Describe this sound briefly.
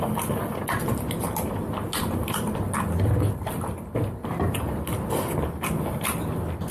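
Close-up chewing and crunching of goat curry and rice eaten by hand, including bits of crunchy goat bone. Many short, irregular clicks and crunches throughout.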